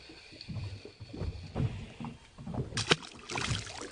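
Knocks and handling sounds in a small fishing boat, with a sharp click and then a splash in the water about two and a half seconds in.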